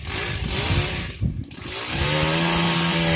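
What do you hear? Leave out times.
Two-stroke chainsaw revved in short rising bursts.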